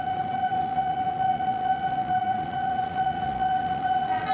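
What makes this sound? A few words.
level-crossing alarm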